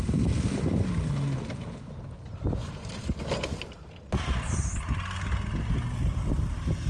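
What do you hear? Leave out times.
Ford F250 Super Duty's V10 gasoline engine running as the truck drives over rough dirt and grass, its pitch rising and falling.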